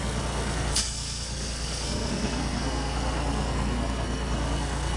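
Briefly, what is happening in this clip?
Unimog 406's diesel engine idling steadily.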